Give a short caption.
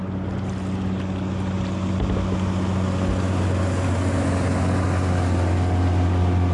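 A motorboat's outboard engine running steadily as the boat passes.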